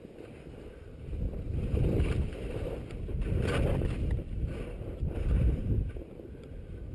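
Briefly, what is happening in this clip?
Skis scraping and hissing over snow through a series of turns, with wind rumbling on the microphone.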